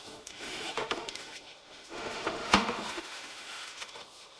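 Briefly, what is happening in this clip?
Sewer inspection camera's push cable being fed by hand down a drain line.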